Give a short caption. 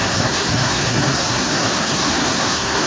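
Pumped water gushing out of a discharge outlet into a concrete reservoir channel: a steady rush of churning, splashing water.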